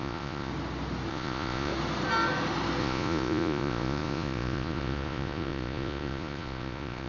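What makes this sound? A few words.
road traffic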